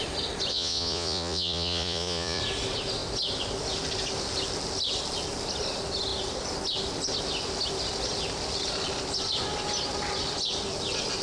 The birds get ready for a summer sunset, the insects as well, the youth orchestra is preparing for the evening concert and the gardener hosing the orchard trees.
מחוז ירושלים, ישראל, June 2022